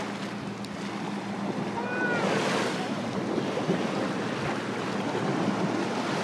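Steady noise of wind and small waves lapping at the water's edge of a lake, with a faint voice briefly about two seconds in.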